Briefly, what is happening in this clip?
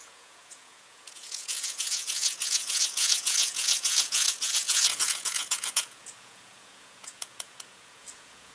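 Tiny wire whisk working crepe batter in a small metal mesh strainer, pushing it through.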